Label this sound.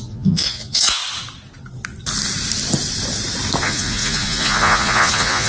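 soda can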